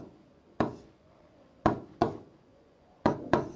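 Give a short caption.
A pen tapping and knocking on a writing board as figures are written out, in irregular clusters of sharp taps with short pauses between.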